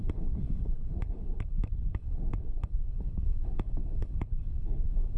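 Wind buffeting the microphone of a camera on a moving bicycle, a steady low rumble, with sharp irregular clicks and knocks from the bicycle about twice a second.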